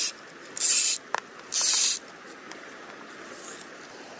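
Three short hisses of fly line running through a fly rod's guides, about a second apart, over the steady rush of a small stream.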